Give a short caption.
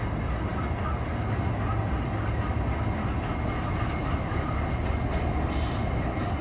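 Diesel-led freight train rolling across a steel truss bridge: a steady low rumble of locomotives and wheels, with a thin, high, steady wheel squeal over it.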